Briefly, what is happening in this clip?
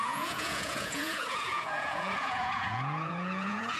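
Nissan 350Z drift car with a forged, turbocharged Toyota 1JZ straight-six, drifting: the engine revs up and down in repeated sweeps over continuous tyre squeal.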